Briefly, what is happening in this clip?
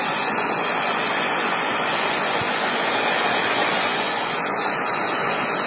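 Oxy-butane brazing torch burning with a steady rushing noise, its broad flame heating a copper-to-brass pipe joint coated with borax flux before brazing.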